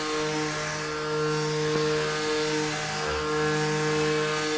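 Tormach 440 CNC mill spindle running at high speed while its cutter mills a brass disc. It gives a steady, even hum with a higher whine above it and a hiss of cutting throughout.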